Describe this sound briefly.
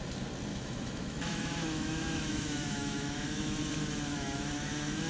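Chainsaw running and cutting into trees, its pitch sagging and recovering again and again as the chain loads up in the wood.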